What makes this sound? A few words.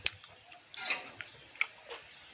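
rooster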